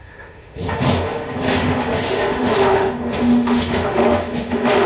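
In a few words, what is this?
water tap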